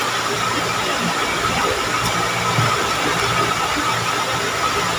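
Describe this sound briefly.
Steady hiss of background noise with a faint, steady high-pitched hum.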